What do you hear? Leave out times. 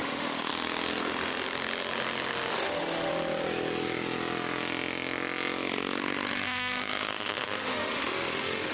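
Historic racing motorcycle engines revving hard as they climb a hill-climb course. The overlapping engine notes rise and fall in pitch.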